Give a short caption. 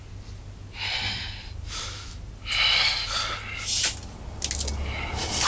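A man breathing heavily, about five audible breaths in and out.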